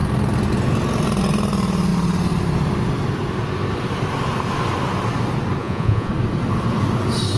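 Steady road and engine noise heard from inside a car's cabin at highway speed, with a low engine drone that fades out about three seconds in.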